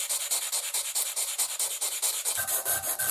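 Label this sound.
sandpaper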